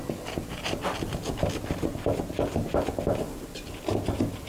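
Flat knife run around the edge of a baked angel food cake in a metal tube pan: a series of short, faint scrapes and taps, a few a second, as the blade loosens the cake from the pan wall.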